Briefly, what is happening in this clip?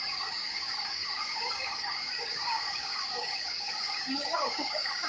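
Steady high-pitched drone of insects over the even rush of a waterfall, with faint voices in the background.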